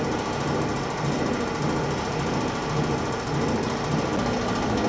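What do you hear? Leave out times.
Old metal pedestal fans running with a loud, fast mechanical rattle.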